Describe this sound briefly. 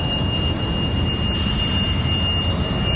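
Steady rushing background noise of a metro station concourse, with a thin, continuous high-pitched tone running through it.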